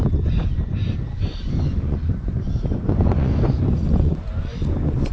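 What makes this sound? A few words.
wind noise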